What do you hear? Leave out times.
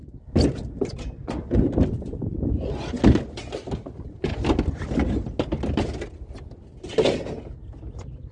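Irregular scraping, knocking and clattering bangs of bulky scrap being shoved and wedged into a nearly full truck load, with occasional squeals of things rubbing together.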